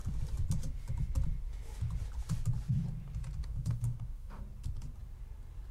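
Typing on a computer keyboard: a quick run of key clicks, thinning out towards the end, with low thuds underneath.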